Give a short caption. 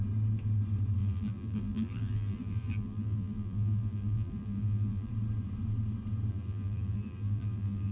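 Steady low rumble and hum in an airliner's cockpit as the aircraft rolls along the runway during its landing rollout.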